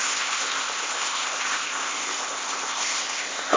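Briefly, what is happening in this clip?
Curry gravy sizzling in a steel wok as fish pieces are laid in and pushed around with a wooden spatula.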